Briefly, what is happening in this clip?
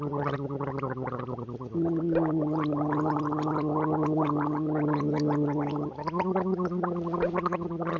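Pembroke Welsh corgi growling in displeasure while its teeth are wiped.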